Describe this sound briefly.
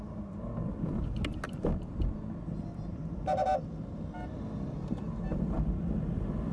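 City street traffic: vehicle engines and road noise running steadily.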